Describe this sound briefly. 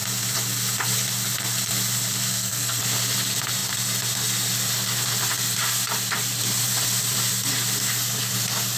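Pork pieces sizzling in oil in a metal wok, with a spatula scraping and tapping against the pan as they are stirred. A steady low hum sits underneath.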